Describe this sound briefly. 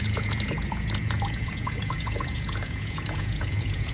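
Tap water running in a steady stream and splashing into a partly filled plastic basin.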